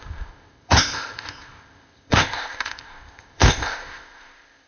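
Heritage Rough Rider single-action revolver firing .22 LR, three shots about a second and a half apart, each cocked by hand. Each crack trails off in a short echo.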